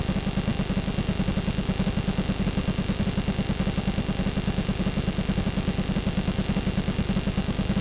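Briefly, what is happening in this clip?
Steady low buzz with hiss from videotape playing a blank stretch, with a thin high whine over it.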